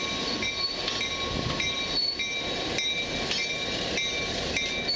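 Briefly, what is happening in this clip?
Diesel locomotive passing slowly, engine running and wheels rolling on the rails.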